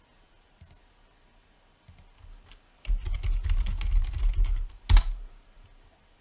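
Typing on a computer keyboard: a fast run of key presses from about two and a half seconds in until about five, ending on one louder key stroke, with a few single clicks before and after.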